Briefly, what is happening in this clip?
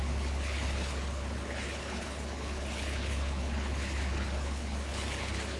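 CH-series stainless steel trough mixer running: a steady low motor hum.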